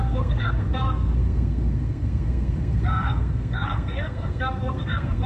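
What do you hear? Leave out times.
A recorded voice warning from a railway level-crossing loudspeaker.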